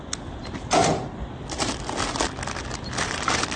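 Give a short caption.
Clear plastic parts bags crinkling and rustling as they are handled and pulled out of a small cardboard box, in irregular bursts with a few sharper knocks.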